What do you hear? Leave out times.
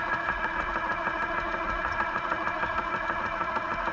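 Radio-controlled Panther tank model running: a steady engine-like hum with a mechanical whine, picked up close by the camera mounted on it.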